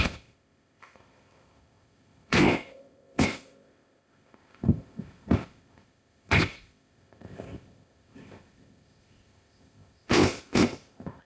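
Cordless Bosch 18V impact driver running a screw through a short piece of PVC pipe into the wall, in about ten short trigger bursts with pauses between, two close together near the end.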